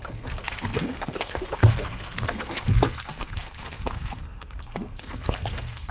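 Water splashing and trickling beside a kayak in a busy run of small splashes and drips, with two louder low thumps about one and a half and two and a half seconds in.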